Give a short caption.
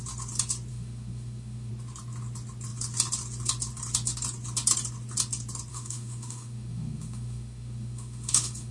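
Typing on a computer keyboard: quick runs of keystrokes broken by short pauses, over a steady low hum.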